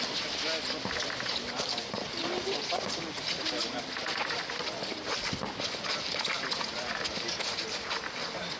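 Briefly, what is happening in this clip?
Sounds of a streetball game: a basketball bouncing at irregular intervals on the court and players' shoes, with players and onlookers talking and calling out throughout.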